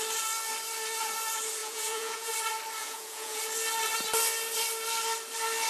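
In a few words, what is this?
pressure washer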